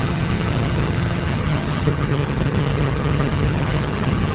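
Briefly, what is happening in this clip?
Boat engine running steadily under way, a low hum under the rush of wind and churning wake water.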